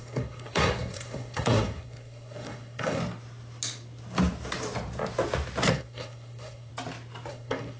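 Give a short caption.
A Deo-Toilet plastic cat litter box being unpacked and assembled: a string of sharp knocks, clacks and thunks of hard plastic parts and cardboard, with some crinkling.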